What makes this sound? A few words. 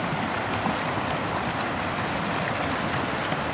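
stream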